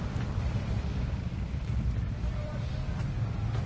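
Steady low outdoor rumble picked up by a handheld phone microphone as it is moved about, with a faint wavering voice in the distance about halfway through.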